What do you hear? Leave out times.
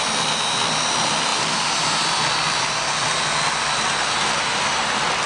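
Steady whirring rumble of model trains running on a model railroad layout, with a faint low hum.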